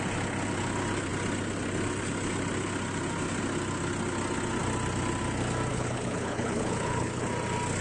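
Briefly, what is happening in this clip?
Mahindra 575 DI tractor's four-cylinder, 2730 cc diesel engine running steadily as the tractor is driven along.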